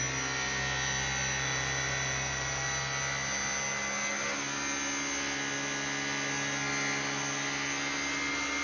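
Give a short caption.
Bosch GBH 180-LI 18 V cordless rotary hammer running with no bit in hammer mode, its hammer piston working in freshly packed grease after a compression-ring replacement.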